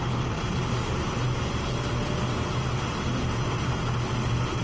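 Electric pottery wheel running at a steady speed, a continuous low motor hum, while wet clay is thrown into a tall pitcher.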